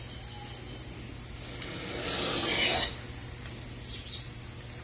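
Steel knife blade drawn along a diamond sharpening stone on a 12-degree wedge: one rasping stroke that grows louder over about a second and stops abruptly, raising a wire edge on one side. A faint short scrape follows about a second later.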